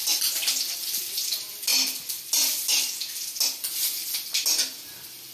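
Metal spatula stirring and scraping in a steel wok, where phutana tempering spices fry and crackle in hot oil. Irregular sharp scrapes and knocks over the sizzle die down about four and a half seconds in.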